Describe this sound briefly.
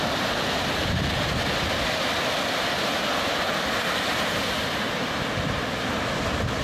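Ocean surf breaking and washing up a sandy beach, a steady rushing noise.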